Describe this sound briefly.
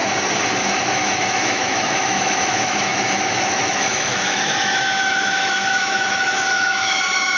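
Numatic vacuum dust extractor running steadily, hosed to an Axminster Craft bandsaw whose blade is cutting a curve through an inch-thick board.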